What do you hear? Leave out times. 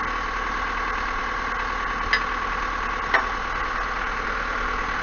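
Vehicle engine idling steadily, with a steady high tone over a low hum.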